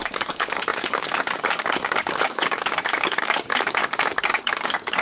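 Applause from a small crowd of people standing outdoors: many hands clapping irregularly.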